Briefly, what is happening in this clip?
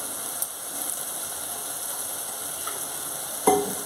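Tomato-and-coconut gravy sizzling in a nonstick pot as it is stirred with a plastic slotted spatula, with scattered taps and scrapes of the spatula against the pot.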